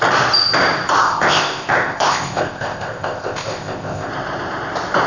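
Table tennis balls clicking off paddles and tables in quick, overlapping rallies, with each sharp click ringing briefly in a large hard-walled hall.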